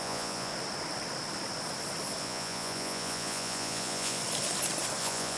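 Crickets chirring in one steady high drone over an even hiss, a night-time nature ambience. A few faint, sharp high clicks come in over the second half.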